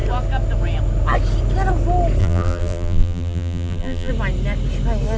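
An engine idling with a steady low rumble, with people's voices calling out over it.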